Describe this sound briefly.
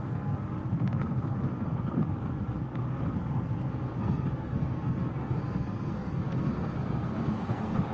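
Bicycle rolling along a paved path: steady tyre rumble and wind on the microphone.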